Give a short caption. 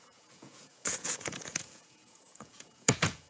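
Handling noise: a burlap wreath rustling as it is moved about.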